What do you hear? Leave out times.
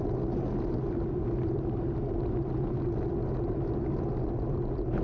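Wind buffeting the microphone and bicycle tyres rolling over gravel during a gravel-road ride.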